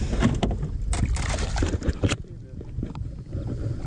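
Water splashing as a hooked largemouth bass thrashes at the surface beside a boat while being landed by hand, a few bursts of splashing in the first two seconds or so. Wind rumbles on the microphone throughout.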